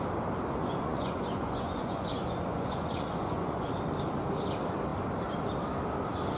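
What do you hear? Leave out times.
Distant jet noise from a Tupolev Tu-204-300 airliner's twin turbofans passing high overhead on descent: a steady, even rumble with no rise or fall.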